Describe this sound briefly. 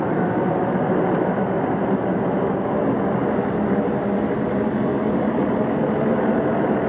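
Jet noise from a Boeing 747-400 freighter's four turbofan engines at takeoff climb power: a steady rumbling noise that slowly fades as the aircraft climbs away.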